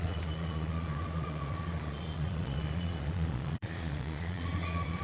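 Outdoor background noise: a steady low rumble with faint thin tones above it now and then, broken by a brief dropout about four seconds in.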